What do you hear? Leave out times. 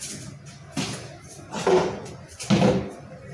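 Window glass and metal grille being wiped by hand with a cloth: soft rubbing strokes over a low steady hum.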